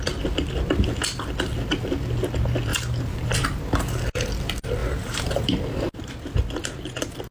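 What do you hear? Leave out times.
Close-up eating sounds: biting and chewing a large piece of braised poultry on the bone, with wet mouth smacks and many short clicks.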